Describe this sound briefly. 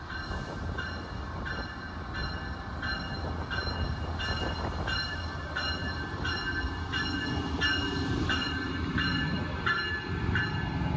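Passenger train at a station platform.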